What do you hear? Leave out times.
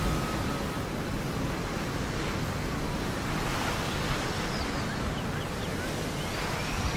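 Ocean surf washing steadily, with wind, and faint short high chirps now and then.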